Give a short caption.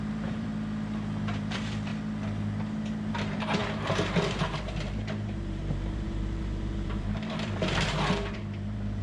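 A Bobcat E32 mini excavator's diesel engine runs steadily while its bucket digs into a pile of broken retaining-wall stone. Stones clatter, scrape and knock together again and again.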